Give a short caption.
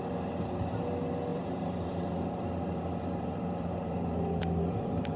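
Bobcat T190 tracked skid steer's diesel engine running under load.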